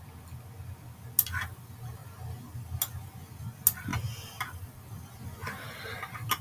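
Computer mouse clicking: about five short, sharp clicks at irregular intervals, over a faint low room hum.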